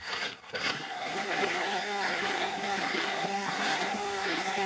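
Electric immersion hand blender running in a saucepan of thin sauce, puréeing chopped dried persimmon into it. It settles into a steady motor hum about a second in.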